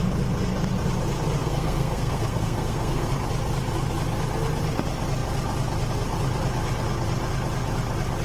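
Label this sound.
engine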